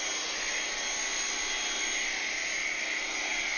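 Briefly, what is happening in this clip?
Ryobi 1600 PSI electric pressure washer running, with a foam cannon fitted with a 1.1 mm orifice hissing as it sprays snow foam: a steady motor whine under the spray hiss.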